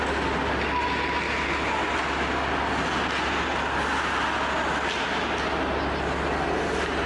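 Steady low hum and broad hiss of an indoor ice rink's hall, with a few faint scrapes of hockey skates on the ice.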